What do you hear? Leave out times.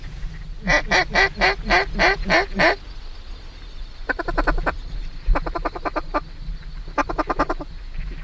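Mallard quacking: four runs of quick, evenly spaced quacks, the first and last loudest, over a steady low rumble.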